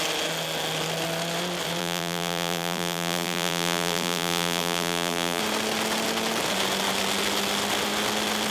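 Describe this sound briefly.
Single-seater race car engine heard onboard, pulling hard through the gears: the pitch climbs steadily and drops sharply at each gear change, several times. Heavy wind rush from the open cockpit runs under it.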